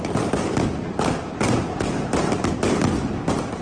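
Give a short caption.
Aerial fireworks going off.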